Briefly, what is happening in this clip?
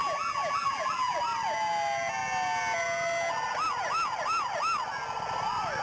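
Several fire truck sirens sounding at once, overlapping.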